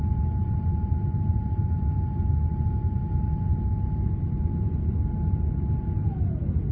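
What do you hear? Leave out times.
Steady low roar of a Boeing 787 Dreamliner's engines and rushing air, heard from inside the passenger cabin during the climb after takeoff.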